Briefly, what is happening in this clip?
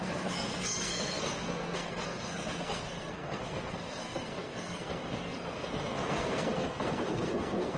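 Two coupled CrossCountry Class 220 Voyager diesel trains pulling away over curved pointwork, their wheels squealing in high steady tones over the rumble and clicking of the wheels over the rail joints.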